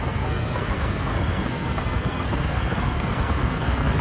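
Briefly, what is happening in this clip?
Vehicle on the move up a hill road.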